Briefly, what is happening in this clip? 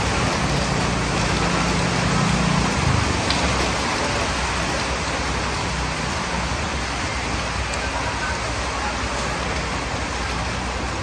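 Steady rain falling, an even hiss.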